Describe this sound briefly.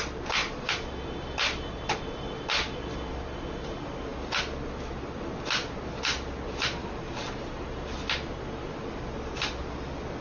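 Kitchen knife chopping an onion on a wooden cutting board.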